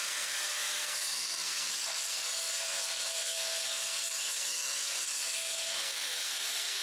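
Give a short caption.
Angle grinder grinding the steel of a gas cylinder at a joint, cleaning it bright for welding: a continuous loud whine with harsh grinding noise.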